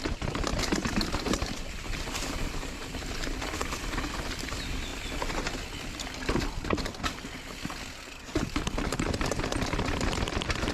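Mountain bike running fast down a rough dirt and rock trail, with steady rushing noise and a constant clatter of knocks and rattles from the tyres and bike over the bumps.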